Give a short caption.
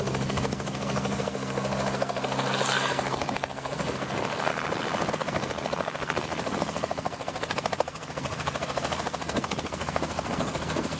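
Light two-bladed helicopter flying low and coming in to land, its rotor chopping in a fast, even beat over a steady engine drone.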